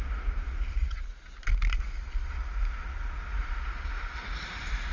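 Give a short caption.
Wind rushing over an action camera's microphone while skiing downhill fast, a steady low rumble mixed with the hiss of skis running on packed snow.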